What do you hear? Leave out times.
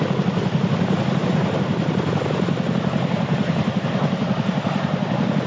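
Boeing CH-47F Chinook tandem-rotor helicopter hovering low, its twin rotors and turboshaft engines giving a loud, steady, heavy rotor noise with a thin high turbine whine above it.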